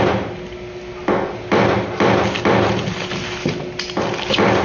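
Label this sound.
hammer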